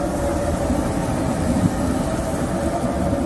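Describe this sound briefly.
Squash and greens bubbling in liquid in a steel wok over a burner: a steady rumbling hiss.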